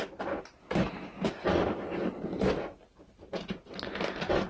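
Large cardboard train-set box being handled and tilted, with scattered rustles, scrapes and a few sharper knocks as the tight, unopened lid is worked at.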